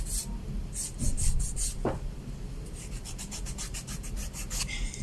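Quick, repeated scratching or rubbing strokes, about four or five a second, with a louder stretch about a second in.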